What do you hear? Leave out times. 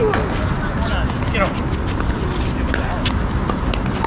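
Pickleball paddles striking hard plastic balls: sharp pops at irregular intervals, from more than one court, with indistinct voices.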